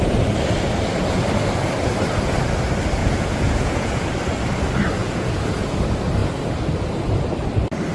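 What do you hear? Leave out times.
Rushing river water: a fainter steady rush.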